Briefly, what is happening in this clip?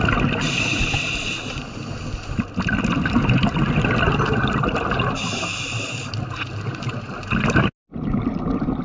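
Scuba diver breathing through a regulator underwater.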